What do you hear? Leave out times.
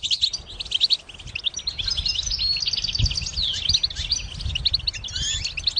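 European goldfinch singing: a long, rapid, nearly unbroken run of high twittering notes and trills with only brief pauses, and occasional low thumps underneath.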